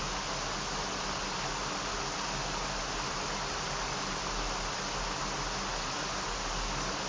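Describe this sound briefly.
Steady rushing of water pouring through a canal gate structure, with a low hum underneath.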